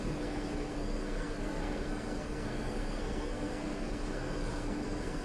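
Steady hum of a London Underground Northern Line train standing at the platform, one constant low tone over an even rush of noise in the tiled station.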